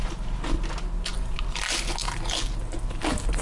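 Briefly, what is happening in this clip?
Raw iceberg lettuce crunching as it is bitten and chewed close to the microphone, in a steady run of crisp crunches with a few louder bites.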